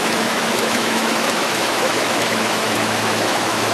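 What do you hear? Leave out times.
Shallow creek running over rocks: a steady wash of flowing water.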